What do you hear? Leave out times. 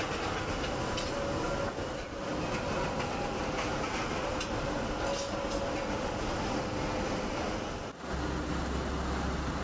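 Steady industrial clatter and hum of a steel re-rolling mill working a red-hot bar from the reheating furnace onto its roller conveyor.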